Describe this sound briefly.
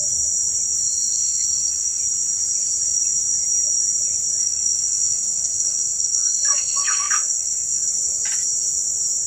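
Forest insects keeping up a steady high-pitched drone.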